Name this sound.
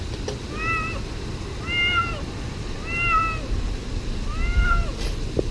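cat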